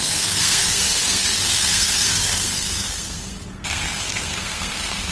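Chicken cubes in a yogurt marinade sizzling as they fry on high heat in a nonstick pan, the liquid cooked off and the chicken starting to brown. The sizzle fades away about three and a half seconds in, then a quieter steady sizzle continues.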